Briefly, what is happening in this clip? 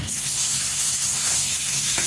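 Tap water running in a steady stream onto green lentils in a fine mesh stainless steel strainer in a metal sink, a steady splashing hiss as the lentils are rinsed.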